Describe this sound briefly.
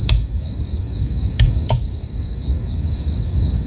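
A large knife chopping and cutting a small stick against a wooden log.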